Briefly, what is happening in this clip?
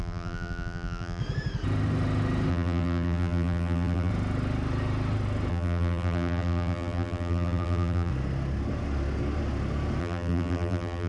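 Single-cylinder engine of a CFMOTO UForce 500 side-by-side running steadily at low trail speed, heard from on board.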